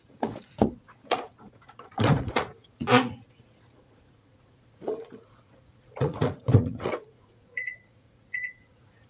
Sound effects > Objects / House appliances
Person using microwave and pushing the buttons on it